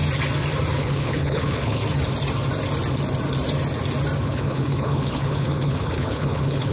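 Kitchen tap water running steadily into a plastic rice-washing bowl as rice is rinsed, with a steady low hum underneath.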